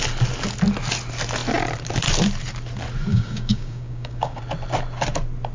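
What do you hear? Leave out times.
Plastic shrink wrap and a trading-card pack wrapper being torn open and crumpled by hand, in irregular crackles and sharp snaps. A steady low hum runs underneath.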